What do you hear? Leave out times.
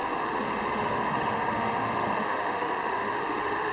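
The 7.3-litre Powerstroke turbo-diesel V8 of a 1997 Ford F-250 pickup, heard from inside the cab while driving.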